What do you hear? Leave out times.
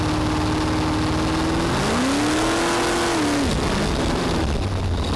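Supercharged Ford engine of a blown flat-bottom boat running hard at speed, with heavy wind and water noise.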